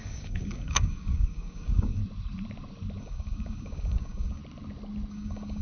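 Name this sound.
fishing reel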